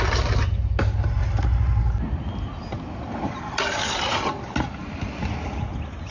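Stunt scooter wheels rolling over rough concrete with a low rumble that fades out about two seconds in. Sharp clacks follow as the scooter hits a metal rail, with a brief grinding scrape, the loudest clack about four and a half seconds in.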